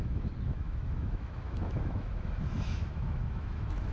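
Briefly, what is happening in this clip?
Wind buffeting the microphone of a camera on a moving bicycle: a steady low rumble.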